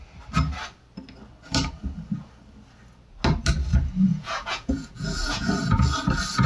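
A few light clicks from handling the Edge Pro sharpening system, then a knock about three seconds in and a run of rubbing strokes as the sharpening stone on its guide rod is drawn across a knife edge.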